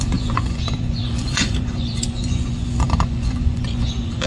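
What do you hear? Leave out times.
Hand wire strippers clicking and snipping as insulation is stripped off a wire.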